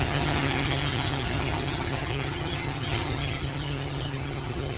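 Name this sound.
background rumble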